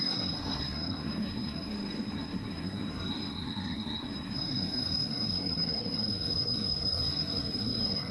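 London Underground S7 Stock train running, heard from inside the carriage: a steady rumble of the wheels on the track with high-pitched wheel squeal. One short squeal comes right at the start, and a longer, stronger one runs from about four and a half seconds in until just before the end.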